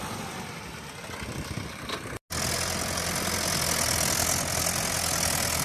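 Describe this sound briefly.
Mahindra 585 DI tractor's four-cylinder diesel engine running steadily while it pulls a blade implement through loose sandy soil.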